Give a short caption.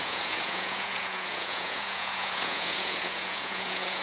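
EGO Power+ battery brush cutter running at a steady speed with a constant whirring hum.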